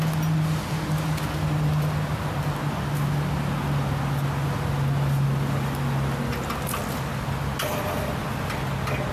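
Mack RD688S roll-off truck's diesel engine idling steadily. A sharp clunk about seven and a half seconds in comes as the tilt hood is swung open.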